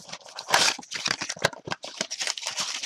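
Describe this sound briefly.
Cellophane shrink wrap being torn off a trading-card box and crumpled, heard as irregular bursts of crinkling and tearing with short pauses. Foil card packs rustle as they are taken out of the box.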